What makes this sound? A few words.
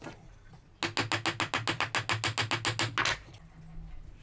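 hammer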